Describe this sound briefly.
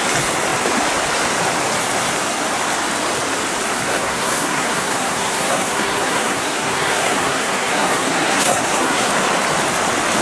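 Steady wash of sea waves on a rocky shore, mixed with wind.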